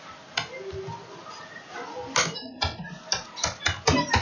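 Typing on a computer keyboard: a quick, uneven run of about eight key clicks starting about halfway through.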